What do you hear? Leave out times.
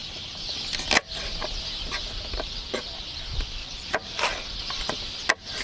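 Chef's knife slicing red pepper strips on a wooden cutting board.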